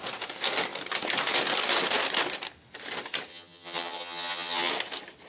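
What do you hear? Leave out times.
Paper rustling and crinkling as a fast-food paper bag and an attached paper sheet are unfolded, folded and opened by hand, in irregular bursts with small taps.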